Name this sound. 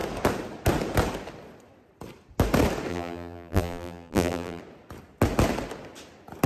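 fireworks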